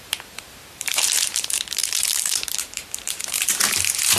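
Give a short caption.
Crinkling and rustling of packaging being handled close to the microphone, in three stretches.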